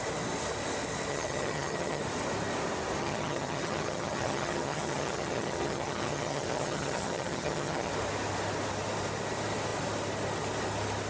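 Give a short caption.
Angle grinder with a thin metal-cutting disc running steadily with a constant whine as it plunge-cuts through a sheet-metal wall.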